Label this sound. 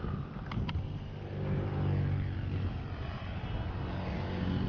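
motorcycle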